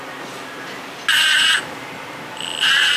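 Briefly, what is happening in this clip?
Small power tool's motor whirring in two short bursts.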